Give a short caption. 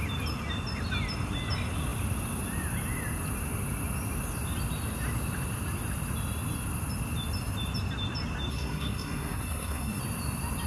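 Outdoor ambience of birds chirping, including a series of short repeated notes.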